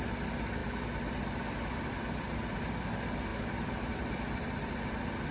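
Trane XR14 3-ton heat pump outdoor unit running steadily in cooling mode: an even hum from the scroll compressor under the whoosh of the condenser fan.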